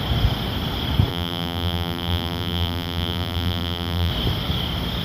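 A steady, high chorus of night insects such as crickets, over a low rumble.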